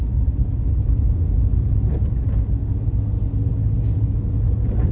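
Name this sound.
car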